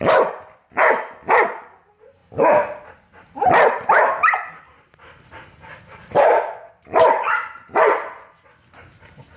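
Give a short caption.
A dog barking in quick runs of three to five short barks, about twenty in all, with brief pauses between the runs: vocalizing back when asked what the other dog did.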